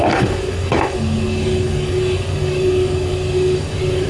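Plastic seed-sprouter trays being stacked back together: two light plastic clicks about half a second apart as one tray is set down onto another.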